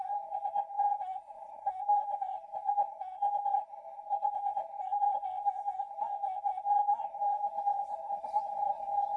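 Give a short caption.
Morse code (CW) from the Point Reyes coast stations KPH, KFS and KSM on an Icom IC-R8500 shortwave receiver. A single steady tone is keyed on and off over a narrow band of static hiss.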